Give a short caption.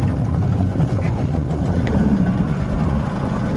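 Small boat engine idling steadily with a low hum.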